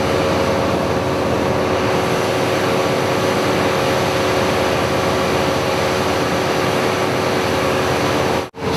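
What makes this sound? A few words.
ambulance engine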